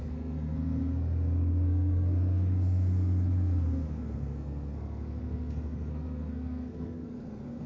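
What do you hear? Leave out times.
City bus engine heard from inside the cabin while riding.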